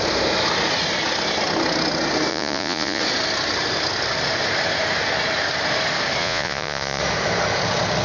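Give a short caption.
Diesel train approaching from far off and passing close by.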